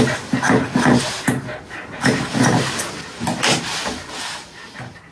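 Grooming scissors snipping the fur on a dog's foot: a run of short, sharp snips at an uneven pace, with one louder clack just before three and a half seconds in.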